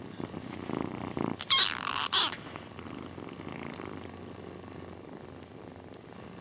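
Domestic cat purring steadily, with two short, louder high-pitched cries about two seconds in.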